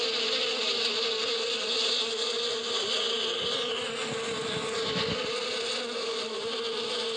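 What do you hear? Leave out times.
Dense drone of many honeybees flying around the entrance of a hive.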